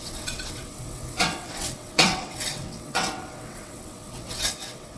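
About half a dozen light clinks and taps of kitchen utensils on the plate of an electric grill, the loudest just after two seconds in, as the last grilled skewer is lifted off.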